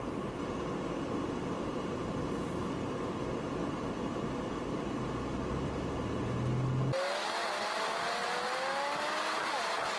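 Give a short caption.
Steady road and engine noise heard from inside a moving car in traffic.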